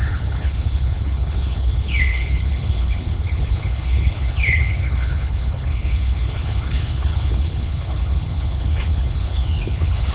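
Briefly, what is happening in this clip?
Forest ambience.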